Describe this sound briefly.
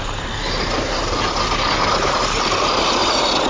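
The brushed electric motor and gears of an Arrma Fury Mega 550 RC short course truck whine, rising and falling as it speeds up and slows, over a steady rush of tyres on loose dirt.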